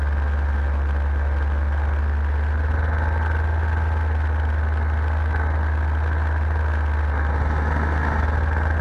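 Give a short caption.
Paramotor engine and propeller running steadily in flight, heard close up from the pilot's position.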